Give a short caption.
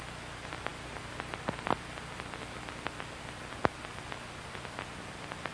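Steady hiss and a low hum with scattered clicks and pops: the noise floor of an old archival film transfer with no soundtrack.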